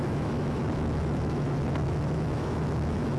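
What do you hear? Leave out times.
Boat engine running steadily at speed, loud and close.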